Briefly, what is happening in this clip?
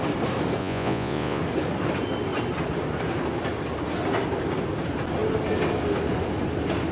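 Loaded tank cars rolling slowly past, wheels clicking and clacking over rail joints with some wheel squeal.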